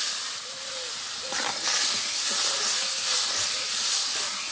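Water poured into a hot kadai of mustard-paste masala fried in mustard oil, hissing and sizzling steadily as it hits the hot oil and pan and the gravy is stirred.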